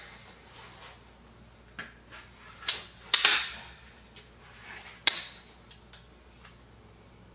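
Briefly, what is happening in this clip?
A magazine-fed repeating pistol crossbow is fired again and again at close range.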